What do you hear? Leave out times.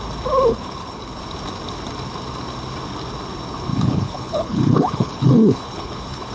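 Red foxes making short vocal sounds while feeding side by side at the food plates.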